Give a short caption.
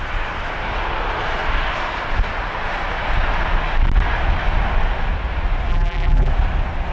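Loud, steady jet engine noise with a heavy low rumble from a USAF Boeing C-40, a 737-700-based jet with twin CFM56 turbofans.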